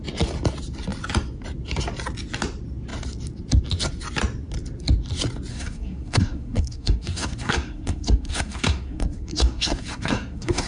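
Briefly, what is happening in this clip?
Trading cards handled one at a time.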